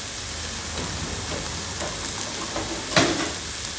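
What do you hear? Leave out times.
Chopped onion, garlic and red bell pepper sizzling steadily as they sauté toward golden brown in a pan.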